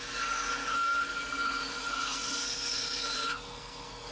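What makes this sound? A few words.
band saw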